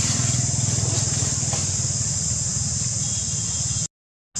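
Steady low rumble under a constant high hiss, with faint rustles. About four seconds in it cuts out to complete silence for a moment, then resumes.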